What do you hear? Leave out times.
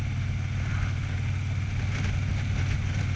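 Cruiser motorcycle engine running steadily at road speed, a constant low drone with an even level and no change in pace.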